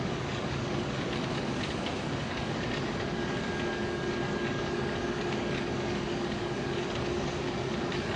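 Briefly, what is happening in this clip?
Case IH 1480 combine running steadily while cutting wheat: a continuous mechanical rumble with a faint steady whine.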